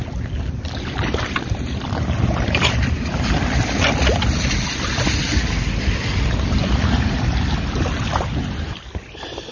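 Floodwater draining into a street storm drain cleared of leaves, a steady rushing noise under heavy wind buffeting on the microphone. It drops quieter about nine seconds in.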